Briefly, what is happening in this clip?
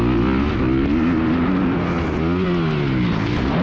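Dirt bike engine on a motocross track, revving up and down as the rider works the throttle and shifts.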